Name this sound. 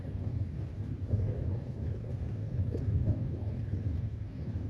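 thunder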